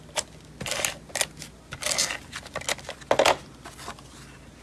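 Cardstock pieces being handled and slid into place on a craft mat: a run of short paper rustles and light taps, the loudest about three seconds in.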